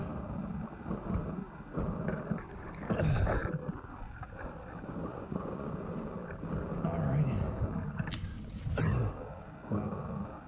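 A person crawling on hands and knee pads over a damp, sandy cave floor: irregular scuffing and scraping, with a sharp knock about eight seconds in.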